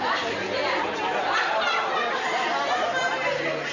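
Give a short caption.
Several people talking over one another: steady group chatter.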